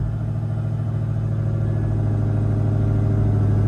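Dodge Hellcat's supercharged 6.2-litre HEMI V8 idling steadily, heard from inside the cabin, growing gradually louder.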